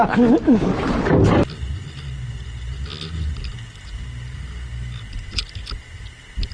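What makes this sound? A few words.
underwater camera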